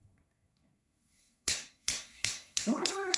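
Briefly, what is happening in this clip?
A small ball dropping and bouncing on a hard marble floor.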